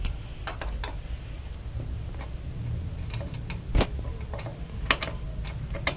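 Irregular small clicks and taps of a screwdriver tip working the red voltage selector switch on the back of a PC power supply's metal casing, with a few sharper clicks about three and a half, four and a half and five and a half seconds in.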